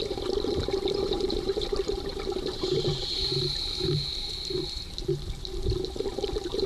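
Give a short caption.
Underwater sound on a scuba dive, heard through a camera housing: a steady muffled watery hiss.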